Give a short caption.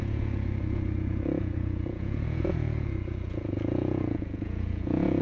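Dirt bike engine ridden along a rough dirt trail, its revs rising and falling over and over as the rider works the throttle.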